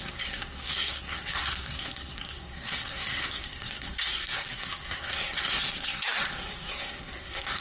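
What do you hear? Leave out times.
Gift wrapping being peeled open by hand, paper rustling and crinkling in short, irregular crackles as a pair of drumsticks is unwrapped.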